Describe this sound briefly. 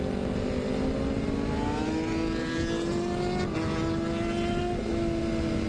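BMW S1000RR's inline-four engine running under throttle on track, its pitch rising and falling through the gears.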